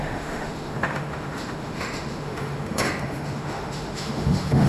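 Kitchen knife cutting a vegetable on a plastic cutting board: a few sharp, separate taps of the blade on the board, spaced a second or more apart.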